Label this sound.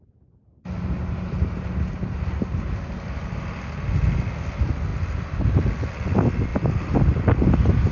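tractor engine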